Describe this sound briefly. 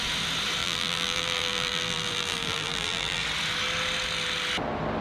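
Angle grinder with a wire cup brush running steadily against a steel linkage arm held in a vise, a constant motor whine over harsh wire-on-metal scrubbing.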